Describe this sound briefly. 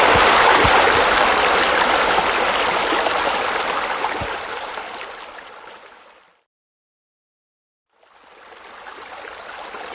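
Steady rush of water spilling from a pool waterfall and splashing into the pool.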